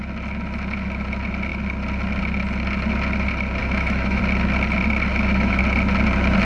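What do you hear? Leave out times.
Light single-engine plane's piston engine running at low power while taxiing, a steady deep rumble.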